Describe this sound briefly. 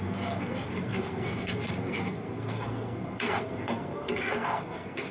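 Steel spoon scraping and clinking against a steel kadhai as gram flour (besan) is stirred into hot sugar syrup, in irregular scrapes and taps.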